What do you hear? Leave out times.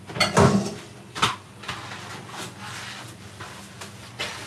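Off-camera kitchen handling: scattered knocks and clatters of dishes, utensils or cupboards.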